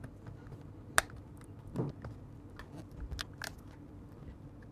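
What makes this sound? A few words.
side cutters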